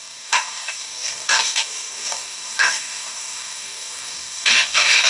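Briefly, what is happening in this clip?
A metal spoon clinks sharply against a metal karahi.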